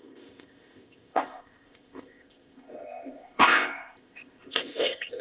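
Red kidney beans just tipped into hot tomato-onion masala, bubbling and sizzling in a steel pot over a wood fire, with scattered light metal clinks and one louder metal clank with a short ring a little past halfway.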